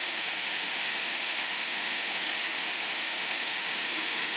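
Countertop blender motor running at high speed, grinding hard roasted yellow split peas dry into flour: a loud, steady whir.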